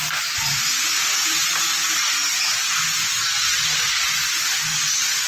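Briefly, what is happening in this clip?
Steady background hiss.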